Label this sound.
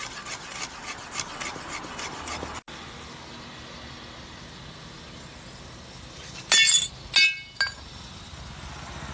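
folding shovel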